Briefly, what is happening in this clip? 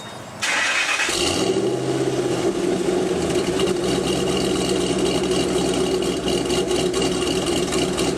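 Ford Mustang GT's 4.6-litre V8 started.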